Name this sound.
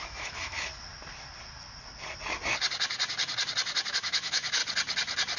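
hand saw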